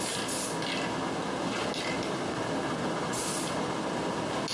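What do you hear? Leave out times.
Aerosol spray-paint can hissing in a series of short bursts as black paint is sprayed onto a steel trailer wheel.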